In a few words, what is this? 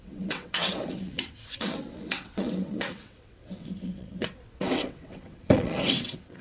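magnet balls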